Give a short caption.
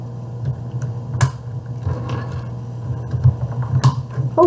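Irregular small plastic clicks and taps as coloured plastic tiles are fitted onto a Rubik's Cube and the cube is handled against a tabletop, over a steady low hum.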